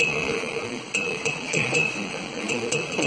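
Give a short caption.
Light, irregular clicking taps of fingers and a metal finger ring on a metal bar.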